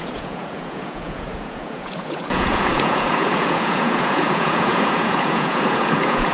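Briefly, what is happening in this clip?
River water running over shallow stones.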